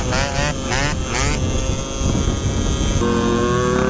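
Two-stroke scooter engines revving hard, the pitch climbing and falling several times in quick succession over the first second and a half. After a break, a steady engine note rises slowly as the scooter accelerates.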